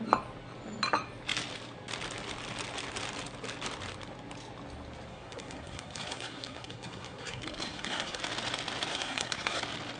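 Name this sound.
bowls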